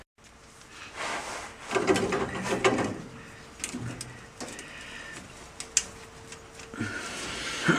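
Locking pliers being handled, adjusted and clamped onto the steel shift rod of a 1964 VW bus: clusters of metallic clicks and clanks, the busiest about a second or two in and again near the end.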